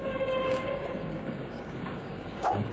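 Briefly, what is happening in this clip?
Room noise of people getting up and moving about in a courtroom during a recess.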